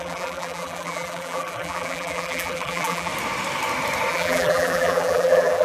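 O gauge model train running on its track: a Menards Gen II Santa Fe diesel locomotive pulling Lionel passenger coaches, its motor and wheels making a steady running noise that grows louder as the train approaches.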